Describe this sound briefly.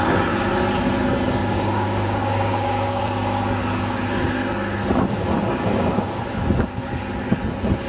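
Class 185 Desiro diesel multiple unit running past close by.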